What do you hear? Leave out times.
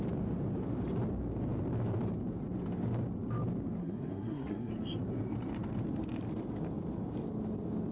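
Police patrol car running at highway speed: steady engine, tyre and wind rumble that eases slightly as the car slows from about 119 to 77 mph under braking.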